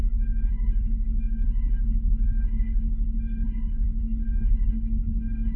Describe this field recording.
Boarding the Kennecraig to Port Ellen ferry to Islay ... lavalier mics clipped to baseball cap ...